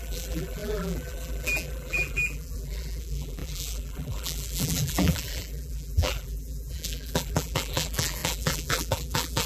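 A kitchen appliance beeper sounds three short high beeps about one and a half seconds in. Near the end, a quick, even run of sharp clicks or taps, about six a second for roughly two and a half seconds, is the loudest sound.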